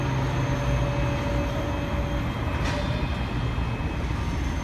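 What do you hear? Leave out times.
Freight train of hopper wagons rolling past with a steady rumble of wheels on rail.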